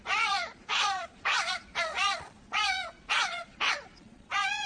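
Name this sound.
puppy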